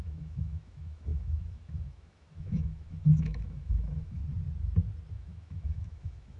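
Wind buffeting an action camera's microphone on open water: an uneven low rumble that swells and drops, with a few sharp knocks in the middle.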